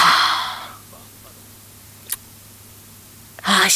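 A woman's long breathy sigh out, followed by a single sharp click about two seconds in and the start of a voiced sound near the end.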